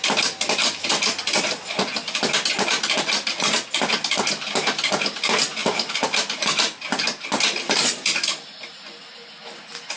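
Fast, rhythmic knocking of fists on a small hanging punching bag clipped to a rafter, a rapid steady patter of hits that stops about eight and a half seconds in.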